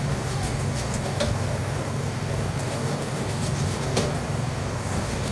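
Industrial sewing machine stitching a suit jacket in three short runs, its needle ticking rapidly over a steady low hum, with a sharper click about a second in and another about three and a half seconds in.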